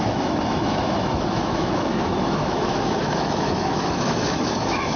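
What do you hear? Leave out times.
Historic electric streetcar, powered from overhead wires, rolling past at low speed: a steady rumble of steel wheels on rail with light clicks.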